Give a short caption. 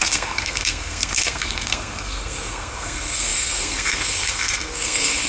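A cat crunching dry kibble.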